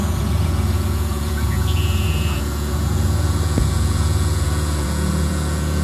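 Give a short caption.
Zino Mini Pro quadcopter hovering overhead, a steady propeller hum.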